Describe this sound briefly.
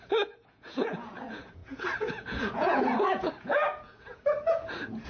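People laughing in short bursts, with a husky puppy's yips mixed in.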